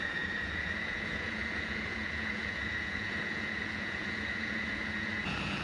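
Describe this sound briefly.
Kenwood kitchen machine's food processor attachment chopping raw chicken breast, bread and onion.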